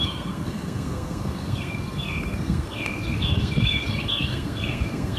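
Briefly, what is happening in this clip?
A songbird singing, repeating short phrases of quick high notes, over a steady low background rumble.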